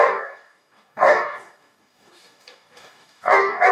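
Doberman barking, four short loud barks: one at the start, one a little after a second, then two in quick succession near the end.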